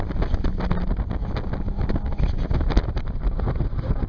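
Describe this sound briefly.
Car engine revving hard under acceleration, its pitch climbing and dropping at the gear changes. This gives way to a long stretch of loud rushing wind and road noise with many sharp knocks and crackles, heard from the open cabin of a convertible with the top down.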